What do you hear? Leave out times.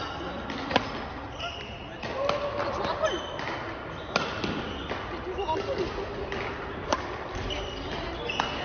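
Badminton rally in a gymnasium: sharp clicks of racket strings hitting the shuttlecock and short high squeaks of sneakers on the gym floor, over a background of people chatting in the hall.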